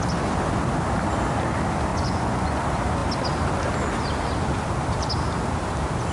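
Steady low background rumble with faint, short high chirps scattered through it a few times.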